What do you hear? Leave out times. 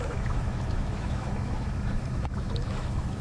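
Seawater sloshing and lapping right at the microphone, with a steady rumble of wind or water noise underneath.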